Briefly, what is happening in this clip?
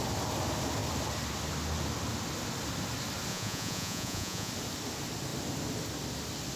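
Strong, gusty wind rushing through palm trees as a cumulonimbus storm cloud passes, a steady noise of wind and thrashing fronds.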